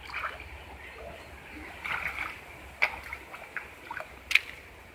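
Shallow muddy pond water sloshing and splashing lightly as hands grope through it around a cast net, with several small, sharp splashes, the sharpest about four and a half seconds in.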